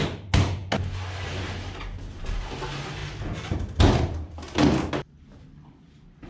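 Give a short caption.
Knocks, clatters and wooden thumps from unpacking a scissor lift: metal lift parts being handled and the lid of a plywood shipping crate being lifted off and set down.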